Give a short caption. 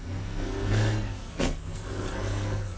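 Heavy truck's diesel engine heard from inside the cab, revving up and dropping back again and again as the driver shifts through the gears with the stick and clutch.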